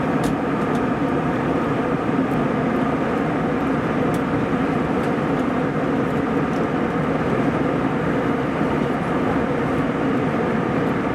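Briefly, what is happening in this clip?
Steady cabin noise of an Airbus A320 airliner in flight: a constant engine drone and rush of air, with a few steady hum tones running through it.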